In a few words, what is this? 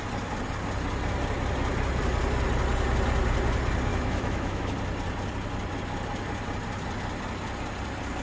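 truck engine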